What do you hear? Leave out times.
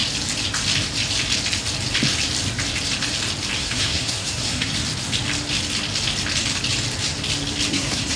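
Steady rain falling: an even, dense hiss of drops, with a few single louder drops standing out now and then.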